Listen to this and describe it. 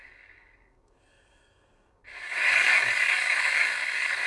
Soundscapes > Nature
WINDDsgn-Blue Snowball Microphone, CU Gusts, Acme Windmaster Nicholas Judy TDC
Wind gusts. Simulated using an Acme Windmaster.
acme-windmaster, gust, wind